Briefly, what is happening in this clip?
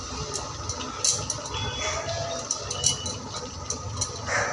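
Spatula stirring chopped spring onions in a pressure cooker pot: irregular clicks and scrapes of the spatula against the metal pot over a soft rustle of the greens.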